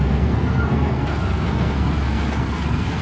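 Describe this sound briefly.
Heavy diesel earthmoving machinery, a wheel loader and bulldozer, running steadily under load, with a faint high whine that wavers in pitch.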